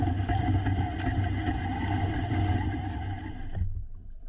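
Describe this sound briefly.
A motorboat's engine and propeller heard underwater as a steady drone with a hum.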